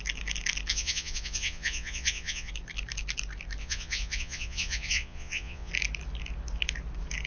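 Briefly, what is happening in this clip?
Close-up massage sounds of palms rubbing and cupping over a man's ears and short hair: rapid scratchy rustling and soft clicks.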